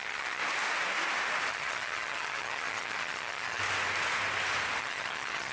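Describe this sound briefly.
Concert audience applauding, a steady, even clapping throughout.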